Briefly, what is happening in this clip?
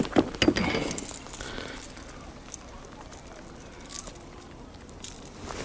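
Knocks, clicks and rustling from gear being handled in a fishing kayak, with a waterproof jacket rubbing.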